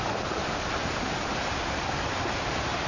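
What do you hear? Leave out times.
Rushing wind and water noise, swelling and easing.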